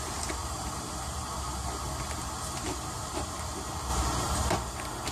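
Scissors cutting and scraping along packing tape on a cardboard box: a few faint scrapes and ticks, then one sharp snap near the end, over a steady hiss.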